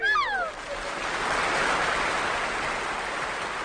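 A couple of sliding vocal whoops right at the start, then audience applause that rises and slowly fades away.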